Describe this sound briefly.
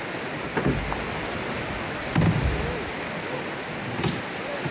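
A handful of separate sharp knocks and clicks, about six, spaced irregularly over a steady hiss.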